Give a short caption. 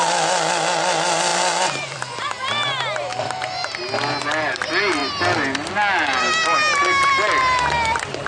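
Diesel pickup truck pulling a weight-transfer sled at full throttle.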